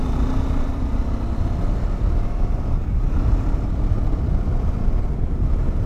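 Motorcycle on the move: steady, loud wind rumble on a rider-worn microphone over a faint, even engine drone.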